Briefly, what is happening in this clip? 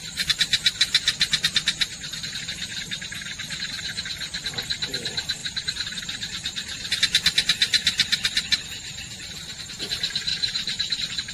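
Night chorus of small calling animals.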